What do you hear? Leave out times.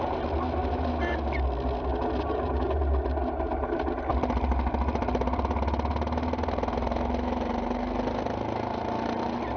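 Royal Enfield Himalayan's 411 cc single-cylinder engine running steadily on the move.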